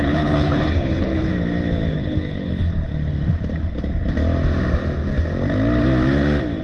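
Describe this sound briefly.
Race ATV (quad) engine revving up and down continually as it is ridden hard through tight wooded trail, pitch rising and falling with every burst of throttle, with clattering knocks from the machine over rough ground.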